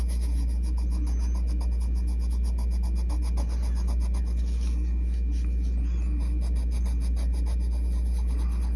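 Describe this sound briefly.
Coloured pencil scratching over paper in short, rapid, repeated shading strokes, over a steady low hum.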